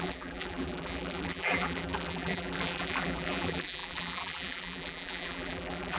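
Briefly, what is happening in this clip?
Plush elephant toy hanging from a baby play-gym arch, rustling and clicking irregularly as a baby grabs and tugs at it, with a few sharper clicks.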